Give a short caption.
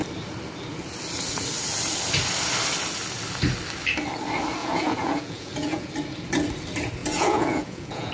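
Metal spatula scraping and clacking against a metal kadai while onions and green chillies fry in oil.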